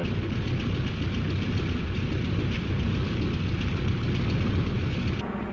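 Airplane engine and propeller running in flight: a loud, steady, rough drone with a fast flutter, on an old film soundtrack. About five seconds in it cuts to a quieter background with a low steady hum.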